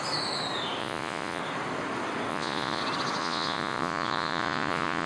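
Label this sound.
songbird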